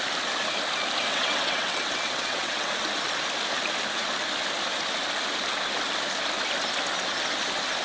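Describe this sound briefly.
Shallow creek running over rocks, a steady rush of water close to the microphone.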